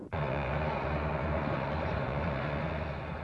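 Crawler bulldozer's diesel engine running steadily as it pushes earth, cutting in abruptly just under half a second in.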